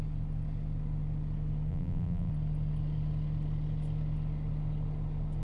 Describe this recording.
In the fishing port, Zoom H2n MS+XY